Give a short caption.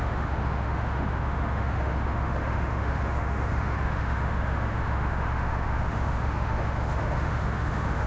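Steady low rumble of road traffic on the causeway bridge, even and unbroken.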